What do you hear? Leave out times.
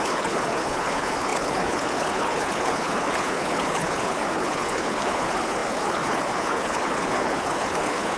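Shallow, fast river rushing over rocks in riffles: a steady, even rush of water that does not change.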